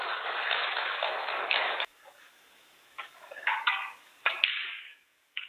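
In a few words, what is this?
snooker balls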